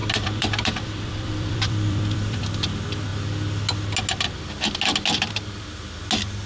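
Scattered sharp clicks and light taps: several in quick succession at the start, a cluster in the middle and one more near the end. A steady low hum runs underneath.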